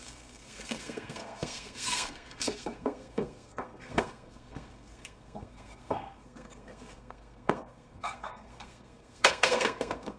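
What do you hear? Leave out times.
Trading-card boxes being handled on a table: cardboard and tin boxes sliding, scraping and knocking, with irregular rustles and clicks.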